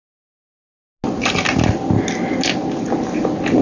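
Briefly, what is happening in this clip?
A cat eating from a plastic tray.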